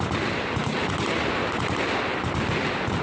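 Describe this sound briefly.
Massed automatic fire from many machine guns along a firing line: a dense, continuous, overlapping clatter of shots.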